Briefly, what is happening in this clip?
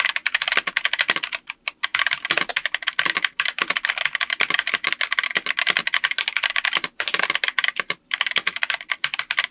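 Fast typing on a mechanical keyboard with Gazzew U4T 65g tactile switches, MT3-profile PBT keycaps, an FR4 plate and an aluminium case: a dense run of keystroke clacks with a few short pauses.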